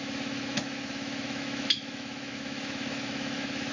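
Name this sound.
hammer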